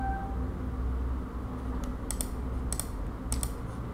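A handful of short, sharp clicks from operating a computer, bunched in the second half, over a low steady hum.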